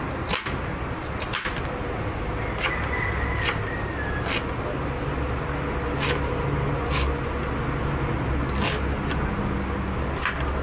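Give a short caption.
Kitchen knife chopping an onion on a cutting board.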